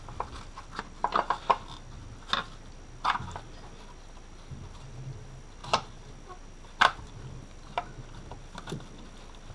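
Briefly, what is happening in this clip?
Gloved hands fitting hoses and plastic clip parts back into a car engine bay: irregular clicks, taps and light knocks.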